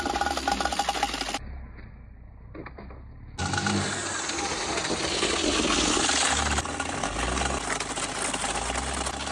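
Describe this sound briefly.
A BMW's engine and exhaust revving and accelerating, the pitch climbing and dropping back again and again as it pulls through the gears.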